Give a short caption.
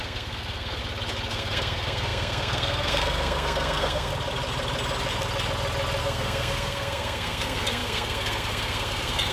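Boom truck's engine running steadily.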